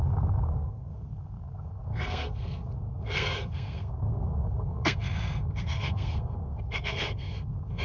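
Short, heavy breaths and gasps, several in a row, over a steady low rumble, with one quick falling whistle about halfway through.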